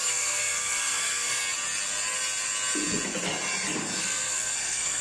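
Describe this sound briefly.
Handheld electric angle grinder grinding along a steel I-beam, a steady high-pitched whine.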